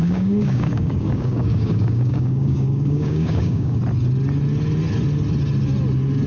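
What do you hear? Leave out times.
A 1999 Polaris trail snowmobile's two-stroke engine running under way, its revs rising and falling again and again.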